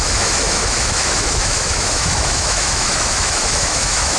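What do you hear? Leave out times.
Wind buffeting the microphone over the steady wash of water along a sailing yacht's hull as it sails.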